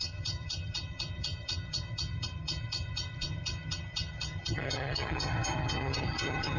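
Railroad crossing bell ringing steadily at about four to five strokes a second over a low rumble. About four and a half seconds in, the approaching Norfolk Southern locomotive starts sounding its multi-tone air horn, held to the end.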